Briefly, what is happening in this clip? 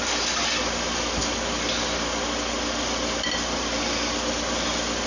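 Metal kitchen tongs clicking and scraping as a grilled squirrel is lifted off a baking tray onto a plate.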